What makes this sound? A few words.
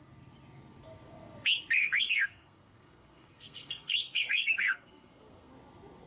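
bulbul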